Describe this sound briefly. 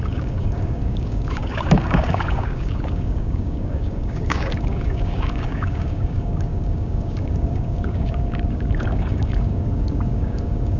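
Canoe being paddled.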